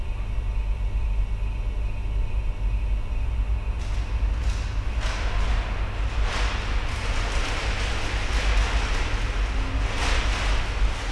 U-Bahn / subway Klosterstr. Berlin. this is a very quiet station out of business hours. sunday evening station ambience, buzz of electric devices, trains passing